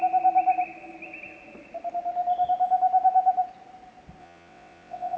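Tengmalm's (boreal) owl singing: rapid runs of soft hoots, about nine a second, in three bouts of one to two seconds each with pauses between.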